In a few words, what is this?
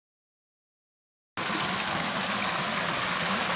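creek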